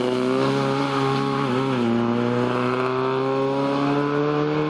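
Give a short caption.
Citroën C2 rally car's engine worked hard, its revs climbing and dropping again and again with gear changes and lifts off the throttle.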